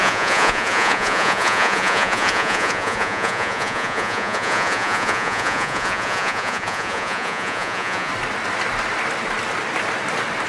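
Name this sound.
applause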